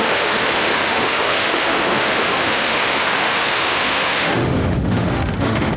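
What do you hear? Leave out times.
Loud, steady rush of freefall wind on a skydiving camera's microphone.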